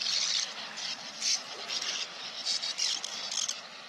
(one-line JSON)
{"title": "Baltic Sea, Nordstrand Dranske, Rügen - Bank swallows full on", "date": "2021-05-30 19:20:00", "description": "A swallows breeding colony in the sandy cliffs at the wild northern beach\nOlympus LS11, AB_50 stereo setup with a pair of pluginpowered PUI-5024 diy mics", "latitude": "54.65", "longitude": "13.23", "altitude": "7", "timezone": "Europe/Berlin"}